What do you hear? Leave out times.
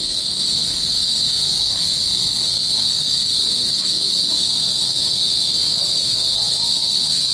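Insect chorus, crickets trilling in a steady high-pitched drone.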